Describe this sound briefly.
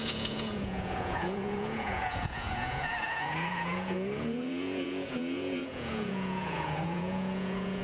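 BMW E30 325's inline-six engine revving up and falling back again and again as the car is drifted.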